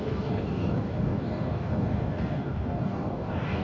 Wollankstraße, Berlin, Deutschland - Wollankstraße 57A-D, Berlin - backyard facade with balconies, airplanes
Wollankstraße 57A-D, Berlin - backyard facade with balconies, airplanes.
The day after I met Roberto, Toni and Tyson here, three yound teenagers from the neigbourhood. Two of them turned out to be astonishingly skilled beat box artists.
[I used the Hi-MD-recorder Sony MZ-NH900 with external microphone Beyerdynamic MCE 82]
Wollankstraße 57A-D, Berlin - Hinterhoffassade mit Balkons, Flugzeuge.
Einen Tag später traf ich am selben Ort Roberto, Toni und Tyson, drei Jungs aus der Nachbarschaft.
[Aufgenommen mit Hi-MD-recorder Sony MZ-NH900 und externem Mikrophon Beyerdynamic MCE 82]